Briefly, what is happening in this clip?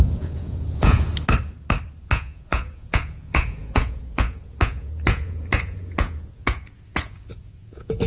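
A wooden baton striking the spine of a Schrade froe, driving the blade down into a block of wood to split it.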